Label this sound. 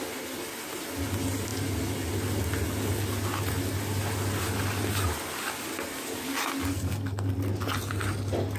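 machine hum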